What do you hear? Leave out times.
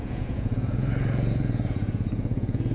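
Royal Enfield Himalayan's single-cylinder engine running as the motorcycle rides along.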